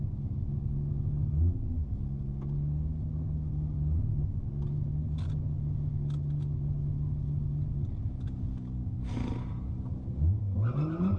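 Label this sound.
car engine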